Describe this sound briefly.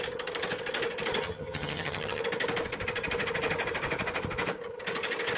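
Wood lathe spinning a rough wooden blank while a hand-held gouge cuts into it.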